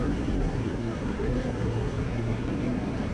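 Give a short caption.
KRL Commuter Line electric train running on the rails: a steady low rumble.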